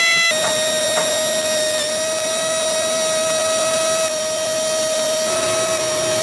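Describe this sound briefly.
Small electric motor running with a steady high-pitched whine.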